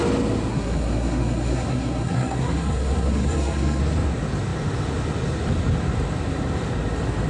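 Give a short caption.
A car's engine and road noise heard from inside the cabin, a steady low drone.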